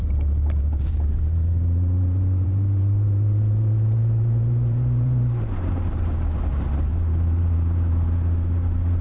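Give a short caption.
Car being driven, with a deep low thumping rumble under the engine and road noise: the unexplained noise the owner is asking about.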